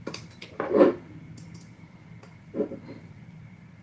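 Camera cage being slid onto and fitted around a Sony a7c mirrorless camera body: a few light hard clicks and knocks, the loudest about a second in and another near the three-second mark.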